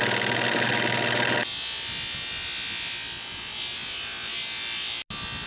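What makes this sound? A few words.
lathe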